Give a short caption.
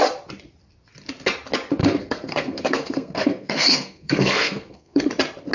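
Grated cocoyam paste being mixed with salt in a bowl: quick clinks and scrapes against the bowl, with a few longer scraping strokes and short pauses between.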